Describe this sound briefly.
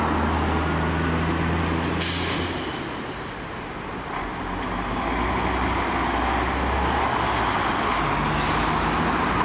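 Town-centre road traffic: buses and cars passing and pulling away, their engines rising and falling.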